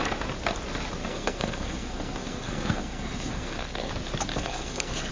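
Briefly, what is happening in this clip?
Scottish Highland and Angus cattle pulling and chewing hay: irregular crunching and rustling with scattered soft clicks.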